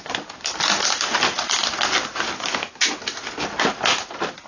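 Cardboard advent calendar and its plastic insert rustling and clicking in quick, irregular taps as a hand rummages in a compartment and pulls out a treat packet.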